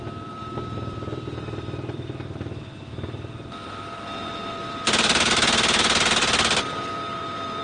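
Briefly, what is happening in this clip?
Helicopter door-mounted machine guns firing from the cabin.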